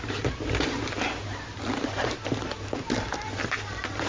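Scattered light taps and rustles of planner supplies being handled and set down on a desk, over a low steady hum.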